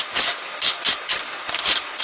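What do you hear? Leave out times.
Kitchen knife slicing cardoncello (king oyster) mushrooms on a plastic cutting board.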